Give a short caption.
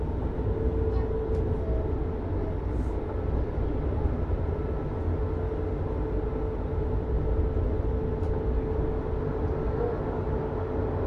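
Rubber-tyred automated metro train running along its guideway.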